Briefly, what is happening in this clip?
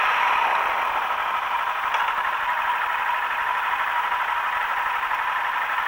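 Honda CRF250L's single-cylinder four-stroke engine running on the move, its pitch climbing a few times as the rider accelerates through the gears.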